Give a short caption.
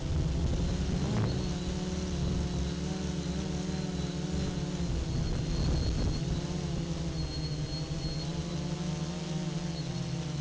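Multirotor drone's electric motors and propellers humming steadily, heard loud and close.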